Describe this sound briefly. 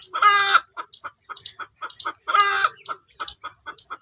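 Domestic hen clucking.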